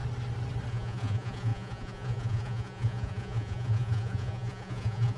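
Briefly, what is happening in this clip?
Steady low hum of a kitchen appliance or fan motor, unbroken and even, under a faint hiss of chicken simmering in sauce in a nonstick wok.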